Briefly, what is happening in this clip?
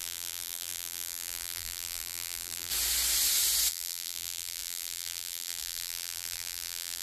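Seasoned steaks sizzling in hot oil on a ridged grill pan.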